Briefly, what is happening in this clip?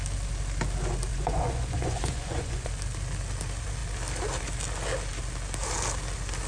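Thin spinach-wrap batter sizzling steadily in an oiled frying pan.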